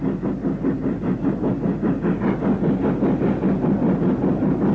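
NCC WT-class 2-6-4 tank steam locomotive working a train at speed, its exhaust beating in a quick, even rhythm of several beats a second.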